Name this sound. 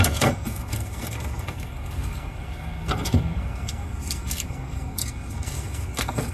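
water softener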